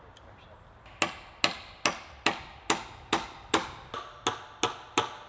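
Hammer driving nails to fix cedar rafters to the ridge pole: a steady run of sharp, ringing strikes, about two and a half a second, starting about a second in.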